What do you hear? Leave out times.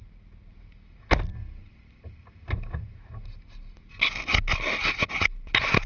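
Hands knocking and rubbing on a GoPro camera housing mounted on a Jeep's door.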